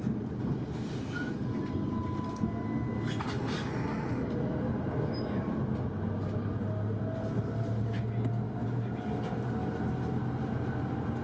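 Tatra T5C5 tram running at speed, heard from inside the car: a steady rumble of wheels on the rails and traction running gear, with a faint whine and a brief clatter about three and a half seconds in.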